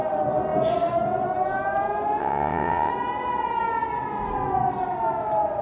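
Civil-defence rocket-warning siren wailing. Its one long tone slowly rises in pitch, then falls away again.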